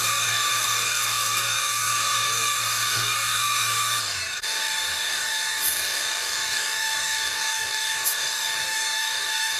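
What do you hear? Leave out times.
Small metal lathe turning brass bar stock: a steady motor and spindle whine, with the hiss of the tool cutting the brass coming and going.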